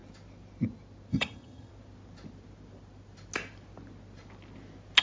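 Four sharp clicks and light knocks, a second or two apart, with the loudest and sharpest near the end, over a faint low hum.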